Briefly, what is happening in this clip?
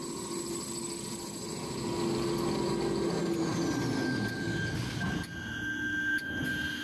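Toilet tissue and kitchen towel rewinding machine running.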